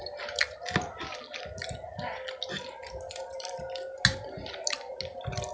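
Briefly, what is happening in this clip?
Close-miked chewing of batagor in sauce: soft, wet, squishy mouth sounds, with several sharp clicks of a metal fork against the plate.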